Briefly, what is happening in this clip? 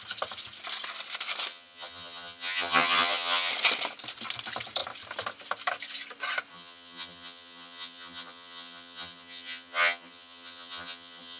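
Sped-up work sounds.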